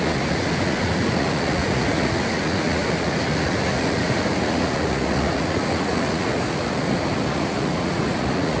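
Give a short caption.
Floodwater of the River Wharfe rushing through rock rapids: a loud, steady, unbroken noise of white water.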